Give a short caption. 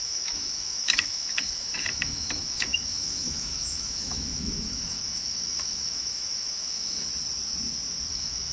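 Steady, high-pitched insect chorus, a continuous shrill drone.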